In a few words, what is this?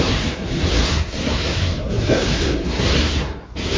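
paint roller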